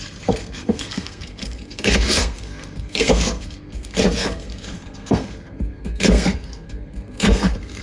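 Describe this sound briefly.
Chef's knife slicing a long green onion (negi) into thin rings on a cutting board: each cut ends in a sharp tap of the blade on the board.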